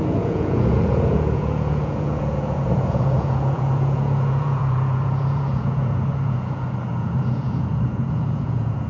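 A vehicle engine running nearby: a low, steady hum that swells up around the start, holds for several seconds, then eases off and drops slightly in pitch near the end.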